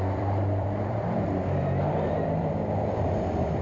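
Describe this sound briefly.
Lada Niva engine revving under heavy load, its pitch repeatedly rising and falling as the 4x4 pushes through deep water and mud, with a steady wash of splashing and churning.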